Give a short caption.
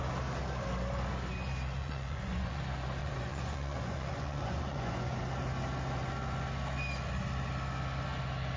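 Heavy diesel earthmoving machinery, a bulldozer and dump truck, running steadily under work.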